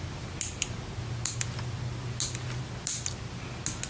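Metal fingernail clippers snapping shut as they clip fingernails: about six sharp clicks, roughly one every half second to second, some followed by a smaller second click.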